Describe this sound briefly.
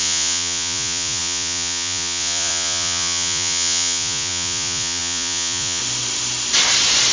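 Belt grinder running steadily with a constant hum while a CPM 15V steel knife blade is ground on the belt to a flat grind.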